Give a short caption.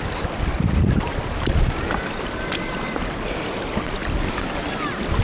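Footsteps on stones crossing shallow water, with wind noise on the microphone.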